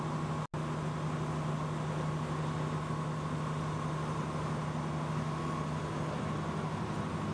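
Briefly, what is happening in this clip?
Heavy construction machinery running steadily, a loud, even drone with a low hum and a fainter higher tone.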